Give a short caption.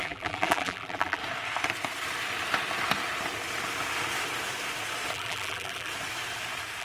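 Kitchen tap water running into a rice cooker's inner pot in a stainless steel sink, to wash the rice and fill the pot.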